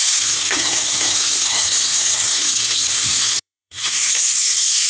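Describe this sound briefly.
Peeled boiled eggs sizzling as they fry in hot oil with turmeric in a nonstick karahi, turned now and then with a spatula.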